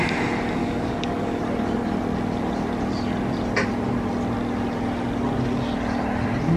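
A steady low drone of several constant pitches, with a couple of faint clicks, one at the start and one about three and a half seconds in.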